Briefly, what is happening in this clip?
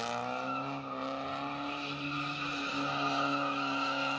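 A car doing donuts with its tyres squealing continuously.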